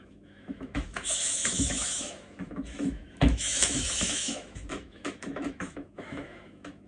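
A man's forceful hissing exhalations while shadow-boxing, two long ones about a second and three and a half seconds in, with scattered thuds of work boots stepping and stomping on the floor.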